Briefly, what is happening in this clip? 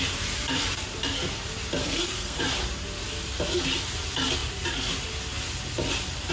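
Chopped sausage, meatballs and egg stir-frying in a metal wok, sizzling steadily while a metal spatula stirs and scrapes against the pan.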